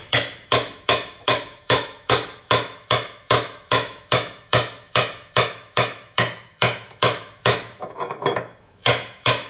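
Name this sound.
hammer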